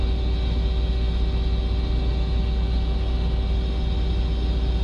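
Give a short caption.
Steady low drone of running machine-shop machinery, with a few constant humming tones over it.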